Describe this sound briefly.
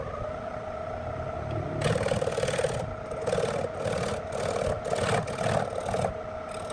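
Wood lathe's electric motor starting up, its whine rising and settling into a steady hum.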